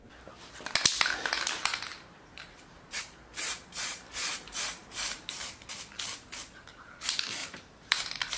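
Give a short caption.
Aerosol can of primer being shaken.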